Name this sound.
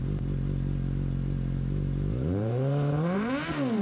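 motorcycle exhaust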